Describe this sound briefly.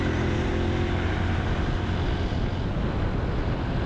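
Honda Super Cub C125's single-cylinder four-stroke engine and exhaust running steadily while riding.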